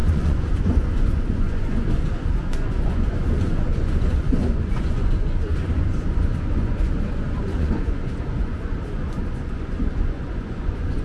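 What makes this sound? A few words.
monorail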